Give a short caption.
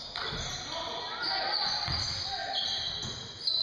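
Basketball game on a hardwood gym court: the ball bouncing repeatedly, with indistinct players' voices echoing in the large hall.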